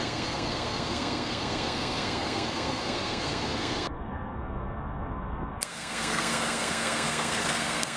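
Cabin noise inside a moving bus on a highway: steady engine and road rumble. About four seconds in it turns thinner and duller for under two seconds. It then returns with a steady low hum under the road noise.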